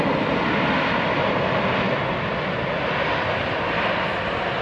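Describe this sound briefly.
Boeing 767-300ER airliner's jet engines running loud on reverse thrust as it decelerates down the runway just after touchdown: a steady heavy rush of engine noise.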